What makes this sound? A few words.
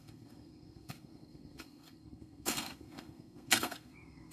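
knocking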